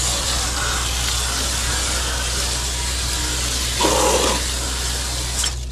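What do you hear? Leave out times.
Garden hose pistol-grip spray nozzle jetting water against an air conditioner condenser coil from inside the unit, a steady hiss of spray.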